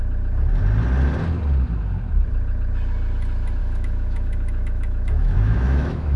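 Toyota HiAce's 3.0-litre 1KD-FTV four-cylinder turbodiesel heard from inside the cab, idling steadily. It is revved briefly twice, about half a second in and again about five and a half seconds in, the pitch rising and falling back each time.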